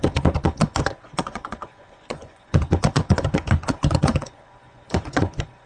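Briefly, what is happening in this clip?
Typing on a computer keyboard.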